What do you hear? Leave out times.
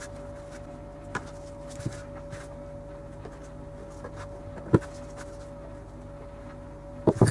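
Scattered taps, knocks and clicks of tools and a leather sheath piece being handled on a tabletop.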